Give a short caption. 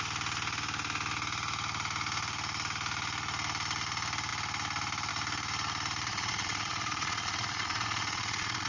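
Weima walk-behind tractor's single-cylinder engine running steadily under load as it pulls a homemade potato digger through the soil.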